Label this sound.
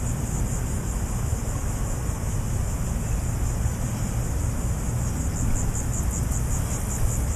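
insects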